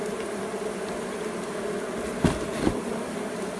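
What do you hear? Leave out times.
Swarm of honeybees buzzing steadily and densely around the box they are being hived into.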